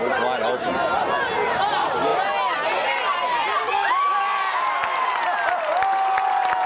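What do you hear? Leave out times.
Football crowd in the stands shouting and cheering during a play, many voices overlapping.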